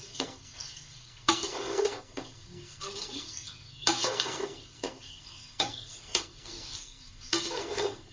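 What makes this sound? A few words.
spatula and pot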